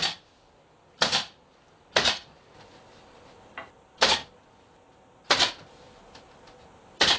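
Six sharp knocks on wood, spaced irregularly one to two seconds apart, as small wooden support battens are fastened into the hatch opening.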